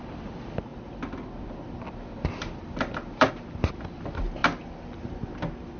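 Hands working thin wires into the terminal block of an HVAC zone control panel: a scatter of small sharp clicks and taps of wire and plastic, bunched in the middle, the loudest about three seconds in.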